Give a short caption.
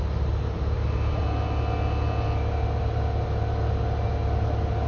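Izuhakone Railway 1300 series electric train standing at the platform, its under-floor equipment running with a steady low rumble.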